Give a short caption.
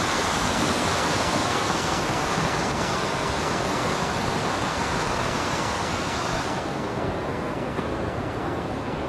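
Shallow mountain stream rushing and splashing over rocks, a steady loud wash of water.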